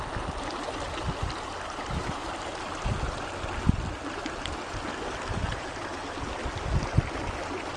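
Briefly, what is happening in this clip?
Shallow mountain stream rushing over stones, a steady babble of water.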